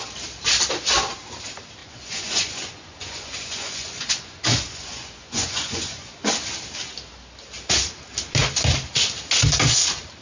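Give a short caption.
Irregular light tapping and scratching of chicks' beaks and feet on feed in a plastic basin.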